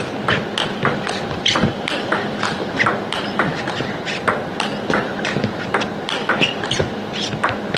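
A long table tennis rally: the ball clicks sharply off rackets and the table in quick alternation, about three hits a second without a break.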